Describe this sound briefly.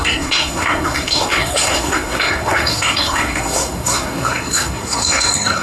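Puppy feeding at its kibble and water bowls: a faint run of quick clicks and smacks from its mouth at the bowls.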